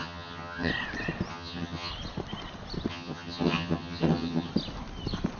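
A horse's hooves beating on sand arena footing at the canter, with heavier thuds about four seconds in as it lands over a jump.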